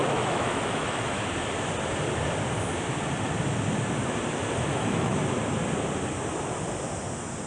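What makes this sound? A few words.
jet aircraft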